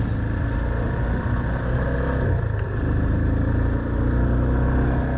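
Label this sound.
vehicle engine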